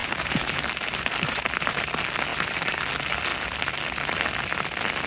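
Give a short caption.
Steady rain falling, a dense even patter of raindrops.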